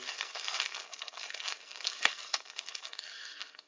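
Thin clear plastic bag crinkling and crackling as fingers work it open to free a small vinyl figure's pieces. A single sharp click comes a little past two seconds in.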